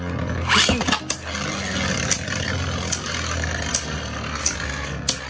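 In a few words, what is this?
spinning top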